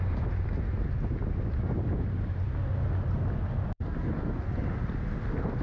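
Wind buffeting the microphone: a loud, steady rumbling noise with no clear events, cutting out for an instant about three and a half seconds in.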